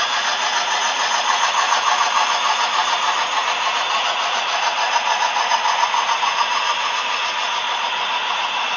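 Several HO scale model trains running on the layout at once, a steady mechanical hum.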